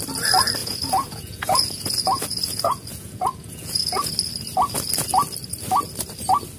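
White-breasted waterhen call: a short rising 'kwak' note repeated steadily just under twice a second, over the flapping and rustling of a waterhen struggling in a snare.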